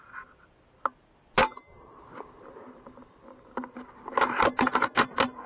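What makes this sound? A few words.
air rifle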